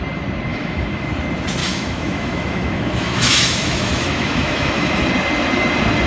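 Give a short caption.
Taiwan Railway E200-class electric locomotive hauling a Chu-Kuang express past the platform, its rumble growing louder as it comes close.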